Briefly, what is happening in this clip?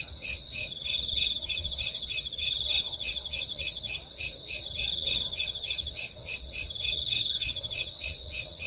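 Night insect chorus: crickets trill with a steady high tone and repeated short chirps.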